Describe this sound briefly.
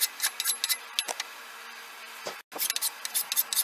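Hand file shaping a hickory knife or spatula handle.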